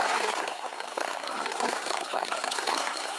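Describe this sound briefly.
Scott Addict Gravel 10 gravel bike rolling over a dirt and gravel fire road: steady tyre crunch with the bike rattling and clicking over the rough surface.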